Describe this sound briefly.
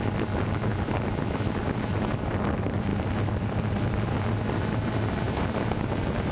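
DJI Phantom 2 quadcopter's motors and propellers heard from the camera on board.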